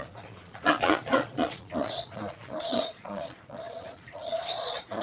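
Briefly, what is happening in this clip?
A piglet grunting and squealing over and over while held upside down for castration.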